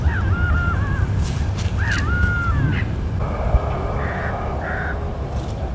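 A bird calls twice, each call under a second long, over a steady low rumble.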